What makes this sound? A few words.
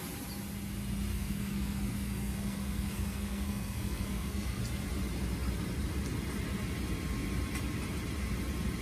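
vehicle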